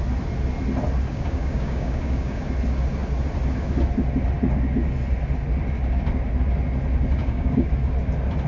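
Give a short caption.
Steady low rumble of a class 350 Desiro electric multiple unit on the move, heard from inside the passenger saloon, with a few light knocks from the track.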